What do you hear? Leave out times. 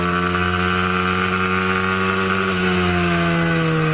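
Mini motorcycle engine under racing load: one engine's pitch rises and falls over and over as the rider accelerates and backs off, with several brief sharp blips.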